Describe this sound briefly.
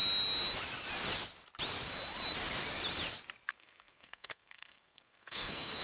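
Handheld router with a flush-trim bit trimming Formica laminate flush at the panel edge: a faint, steady high-pitched motor whine.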